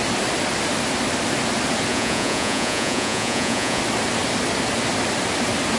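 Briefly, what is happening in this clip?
River water spilling over a small stone weir into the pool below, a steady, unbroken rushing.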